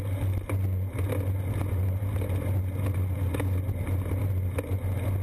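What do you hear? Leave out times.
Steady, loud low rumble of wind and road vibration from a moving bicycle, picked up by a GoPro camera mounted on the bike's seat post.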